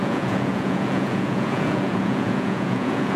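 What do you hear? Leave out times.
Bombardier R142 subway train rolling into an underground station and slowing to a stop. Steady wheel-on-rail rumble with some clickety-clack, a low hum and a faint high electric whine.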